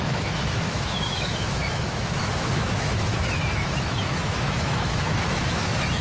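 Steady rushing noise with a deep rumble underneath and a few faint high chirps.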